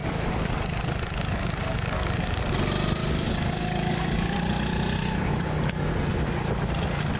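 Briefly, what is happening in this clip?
Go-kart engine running hard under the driver, its pitch climbing and falling again and again as the kart speeds up on the straights and slows for the corners.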